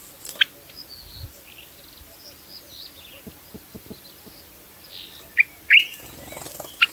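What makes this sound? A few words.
songbird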